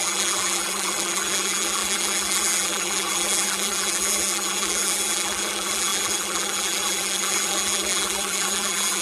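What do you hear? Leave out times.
Pressure washer running steadily with a constant machine hum, its wand spraying water onto concrete.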